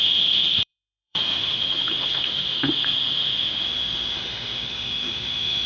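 Insects chirring in a steady, high, even drone, broken once by half a second of total silence about half a second in.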